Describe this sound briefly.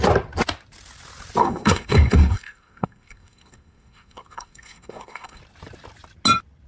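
Chef's knife slicing and chopping an onion on a plastic cutting board: a long run of quick, crisp crunching cuts.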